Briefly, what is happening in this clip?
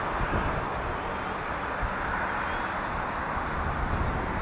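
Steady outdoor background noise: an even hiss with some low rumble underneath and no distinct events.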